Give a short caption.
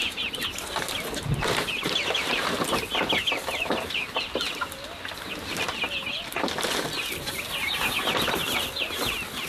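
A flock of chickens calling continuously, a dense stream of short high-pitched peeps and clucks, with occasional knocks.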